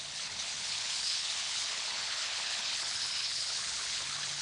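Steady hiss of spraying water.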